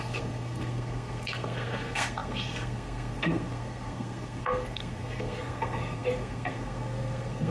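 Close-miked eating sounds: chewing and small mouth clicks, with utensils clicking and knocking against the pot of stew. The loudest knock comes about four and a half seconds in.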